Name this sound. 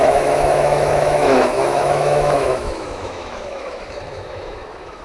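string trimmer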